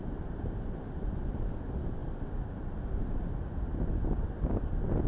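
Wind buffeting the camera's microphone: a steady low rumble with no let-up.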